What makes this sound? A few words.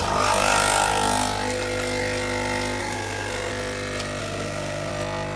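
coffee machine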